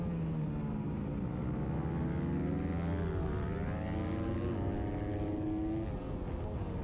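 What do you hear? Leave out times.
Honda CRF250 supermoto's single-cylinder four-stroke engine, recorded on board under race riding. Its pitch repeatedly climbs as it accelerates and drops sharply back at each gear change or when the throttle is shut for a bend, with wind rushing past.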